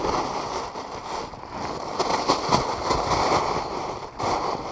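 Close crackling rustle of handling noise from the angler's hands and gear, with a short dip about four seconds in.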